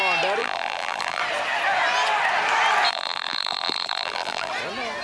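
Football crowd in the stands cheering and yelling as a play unfolds, a wash of many voices that swells in the middle. A shrill whistle sounds for about a second partway through.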